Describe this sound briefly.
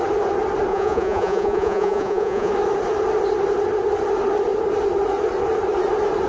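London Underground train running, heard from inside the carriage: a loud steady drone with a held humming tone.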